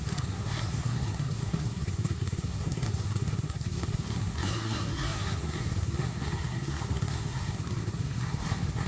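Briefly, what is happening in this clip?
Enduro motorcycle engine running while riding on a trail, a loud, steady low rumble.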